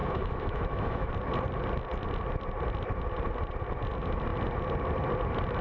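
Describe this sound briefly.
Wind rush and road noise on a road-bike-mounted GoPro Hero 3 while riding, steady throughout, with frequent small knocks from the bike going over the road surface and a steady hum in the noise.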